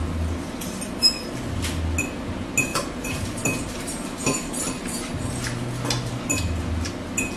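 Eating sounds at a table: forks clicking and scraping against plates and a salad bowl, with chewing. A scatter of short sharp clicks, the loudest about a second in.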